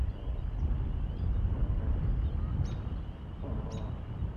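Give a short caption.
Canada goose at the nest giving a few short, soft honks.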